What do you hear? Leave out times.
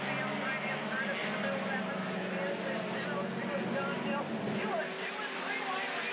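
A pack of four-cylinder sport compact race cars running together around a dirt oval, their engines revving up and down through the corners in a steady din.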